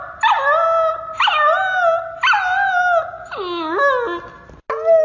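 A puppy howling in a string of short howls, about one a second, each starting high and sliding down in pitch. Near the end a different dog's howl begins.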